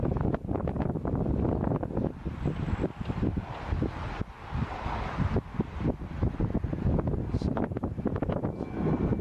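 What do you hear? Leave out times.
Twin-engine jet airliner climbing out and passing overhead just after takeoff, its engines running loud.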